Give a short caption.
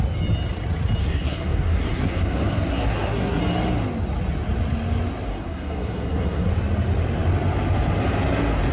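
Four-wheel-drive diesel rough-terrain forklift driving and manoeuvring, its diesel engine revving up and falling back again and again.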